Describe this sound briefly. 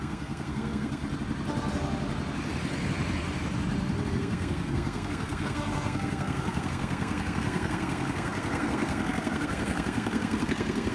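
Roadside traffic.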